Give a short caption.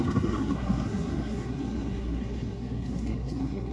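Bone broth pouring from a stainless steel pot through a wide-mouth funnel into a large glass mason jar.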